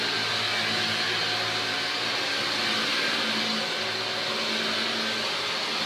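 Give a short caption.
Shark NV801UKT Lift-Away upright vacuum cleaner running steadily while vacuuming carpet, a constant motor whine.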